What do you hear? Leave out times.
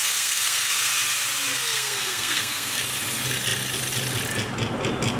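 Electric angle grinder with a cutting disc running steadily at speed, a continuous motor whine under a dense high hiss.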